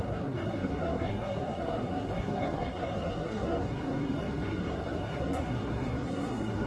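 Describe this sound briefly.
Metro train pulling into an underground station, its wheels rumbling on the rails.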